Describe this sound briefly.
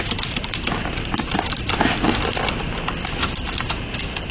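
Cherry MX Blue key switches on a Filco Majestouch 2 mechanical keyboard clicking as keys are pressed one after another.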